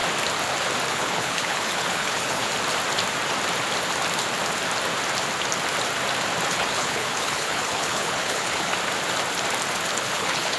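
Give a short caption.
Steady rain falling onto wet, puddled dirt ground: a dense even hiss of splashing drops, dotted with sharper single drop hits.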